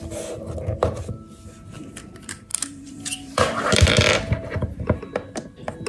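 Hands handling an iPad and Apple Pencil on a desk: scattered light taps and clicks on the tablet and its case, with a louder burst of rubbing and rustling from about three to four seconds in.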